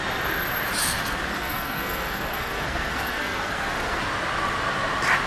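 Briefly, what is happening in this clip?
A car moving slowly over a wet concrete car-park floor, heard from the car.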